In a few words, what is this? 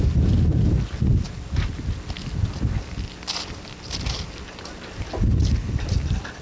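wind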